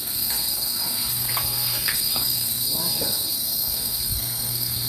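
A steady, high-pitched drone of insects singing in the surrounding trees.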